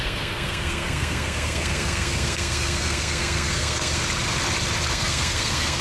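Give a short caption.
Steady rushing noise with uneven low rumbling of wind buffeting the microphone, and a faint steady hum underneath.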